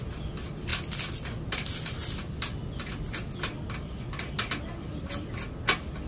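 Irregular light metallic clicks and taps as a rear shock absorber is worked by hand onto its upper mount on a scooter, with a sharper knock about six seconds in.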